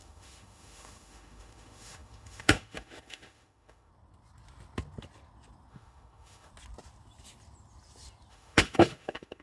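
A few sharp wooden knocks as split logs are handled and set up on a chopping block, the loudest a quick double knock about eight and a half seconds in.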